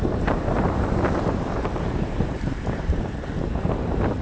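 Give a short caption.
Heavy wind buffeting the microphone of a camera on a road bike riding at speed, with a few short clicks and rattles.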